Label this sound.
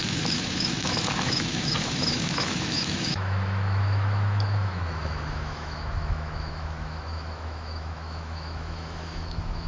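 insect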